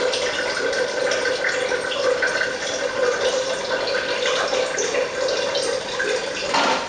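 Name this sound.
water dispenser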